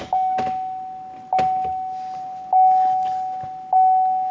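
Chevrolet Silverado dashboard warning chime ringing with the key in the ignition: a single-pitched ding repeated four times, about every 1.2 seconds, each one fading out. A few faint clicks fall between the dings.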